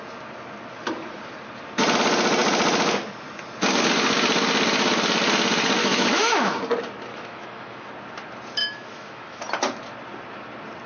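Impact wrench hammering in two bursts, about a second and then nearly three seconds long, backing out the brake caliper's 7 mm Allen-head bolts. A few light metallic clicks follow near the end.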